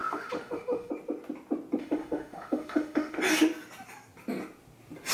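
A man laughing hard: a quick run of 'ha-ha' pulses, about five a second, then a couple of sharp breathy gasps near the end.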